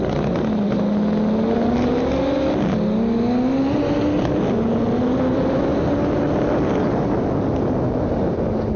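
Turbocharged VW Gol GTI 16V four-cylinder engine, managed by a FuelTech FT600, on a drag-strip run. It holds a steady note at first, then pulls hard with its pitch climbing and dropping at each gear change, about two and a half and four and a half seconds in.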